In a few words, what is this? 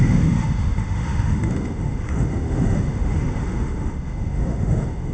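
wind noise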